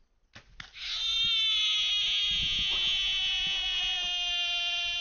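Wild boar squealing loudly and without a break for about five seconds, the pitch stepping a little twice, starting just after a sharp click about half a second in: the cry of a pig struck by an arrow.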